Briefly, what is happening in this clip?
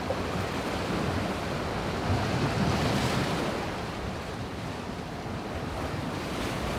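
Small waves washing on open water.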